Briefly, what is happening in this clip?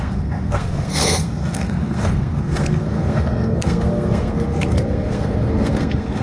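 Footsteps crunching through dry grass and pine needles, with wind rumbling on the microphone.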